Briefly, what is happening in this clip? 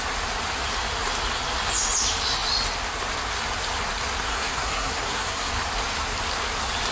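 Steady rain on a camper van's roof and windows, heard from inside, with a constant low rumble underneath.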